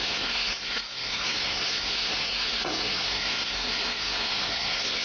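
Mirepoix of carrots, celery and onion with tomato sauce and garlic sizzling steadily in a hot saucepan while the added sherry cooks off and the pan goes dry.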